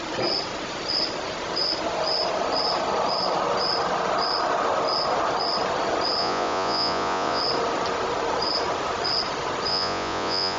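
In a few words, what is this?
cricket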